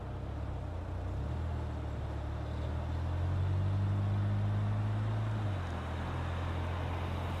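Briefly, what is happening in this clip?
A car engine running at low speed as the car comes along the street.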